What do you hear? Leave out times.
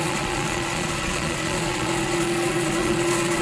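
Clarke Shhh low-noise air compressor running steadily with an even motor hum.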